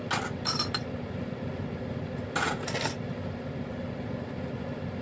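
Metal cutlery clinking as rinsed silverware is dropped into a dish drainer. The sharp chinks come in a pair just after the start, another pair about two and a half seconds in, and one more at the very end.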